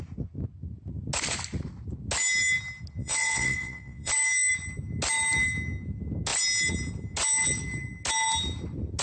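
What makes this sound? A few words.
pistol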